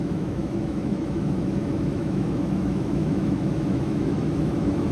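Shop heater running: a steady low hum with a rush of air, unchanging throughout.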